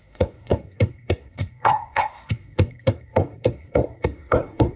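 Wooden pestle pounding dried red chillies in a clay mortar for curry paste. The strokes are steady, about three or four a second, each a sharp knock with a short ring.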